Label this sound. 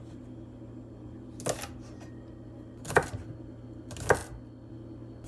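knife chopping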